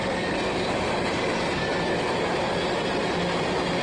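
A freight train's tank cars and covered hoppers rolling past, a steady rumble of steel wheels on rail.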